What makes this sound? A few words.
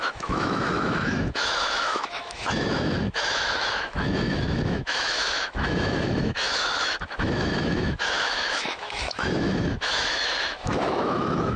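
breathing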